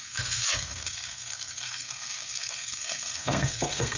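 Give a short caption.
Eggs and sausage sizzling in a cast iron skillet, a steady crackle of frying fat.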